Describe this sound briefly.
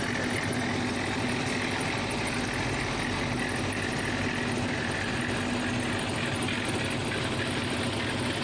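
Portable drum concrete mixer's engine running steadily while the mixer turns.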